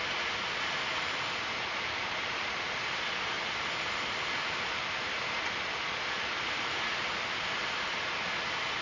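Steady, even hiss of cockpit noise in a Piper Warrior on final approach, the engine and the airflow blended into one unchanging rushing sound.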